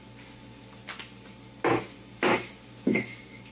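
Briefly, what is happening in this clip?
Wooden rolling pin knocking on a floured kitchen counter as a ball of flour-tortilla dough is rolled out flat: about seven short sharp knocks in two quick runs.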